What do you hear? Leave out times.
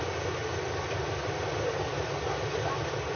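Motorboat under way: a steady low engine rumble with an even hiss of water and wind.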